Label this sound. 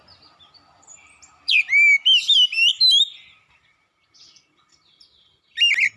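magpie-robin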